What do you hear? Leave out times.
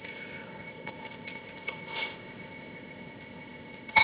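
Metal spoon clinking against a glass mixing bowl of icing.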